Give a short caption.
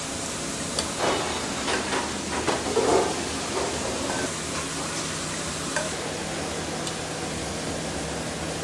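Kitchen clatter: stainless steel bowls knocked and set down on a steel counter, about half a dozen sharp clanks over a steady hiss of kitchen noise.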